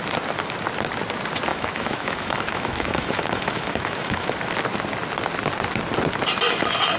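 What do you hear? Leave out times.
Steady rain pattering on a tent, dotted with small drips. A few sharper knocks and clinks.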